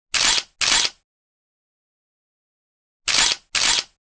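Camera shutter clicks: two quick shutter sounds about a third of a second in, then two more near the end, with dead silence between them.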